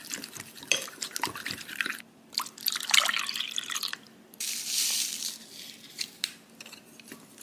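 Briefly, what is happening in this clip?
Kitchen prep sounds.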